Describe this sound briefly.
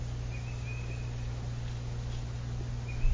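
Light metallic clicks and clinks of a brass powder measure being handled against a musket barrel.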